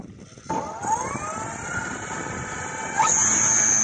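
Electric motor and propeller of a large RC Slick 540 aerobatic model (Boos 180 motor on a 12S battery) spooling up: a whine that rises in pitch and levels off, then a sudden step up in throttle about three seconds in, louder and higher.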